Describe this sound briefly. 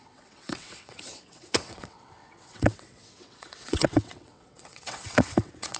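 Handling noise from the recording phone: a dozen or so irregular knocks and taps with rubbing in between, as it is moved about and set down.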